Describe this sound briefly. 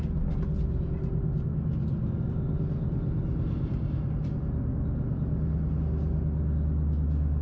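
A fishing vessel's engine and machinery running steadily below deck: a loud, deep, even hum with a higher tone that fades in and out. Scattered light clicks.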